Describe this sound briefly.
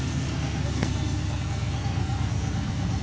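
Engine that has just started, running at a steady idle.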